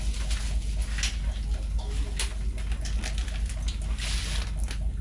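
Dry cornmeal and flour being mixed in a bowl for dumpling dough: irregular scraping and light clicking, over a steady low hum.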